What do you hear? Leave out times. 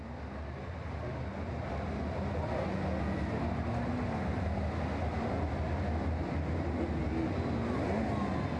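A pack of saloon stock car engines running and revving together, a dense steady din with many pitches rising and falling.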